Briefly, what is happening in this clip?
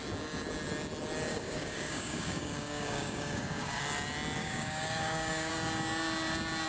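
A radio-controlled model autogyro flying overhead: its nose propeller and motor drone, the pitch wavering up and down as it flies. Gusty wind buffets the microphone underneath.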